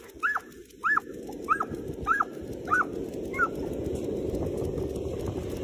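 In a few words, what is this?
dog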